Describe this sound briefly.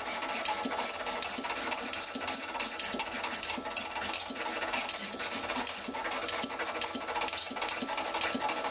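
DPX-2000 pen plotter running, its motors driving the arm and pen carriage across the sheet with a steady, dense buzzing rattle that never pauses.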